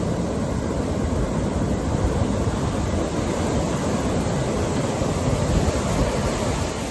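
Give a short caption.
Ocean surf washing up over the sand: a steady rush of breaking waves and fizzing foam that swells and eases slightly.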